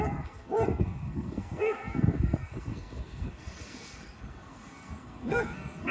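A small pet animal calling in a string of short, high, rising-and-falling cries: several in quick succession, a pause, then two more near the end.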